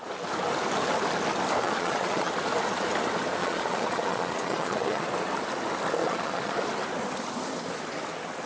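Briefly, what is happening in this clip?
Small mountain creek running over rocks.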